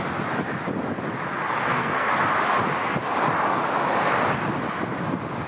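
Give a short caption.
Rough sea: surf breaking and washing, with strong wind buffeting the microphone.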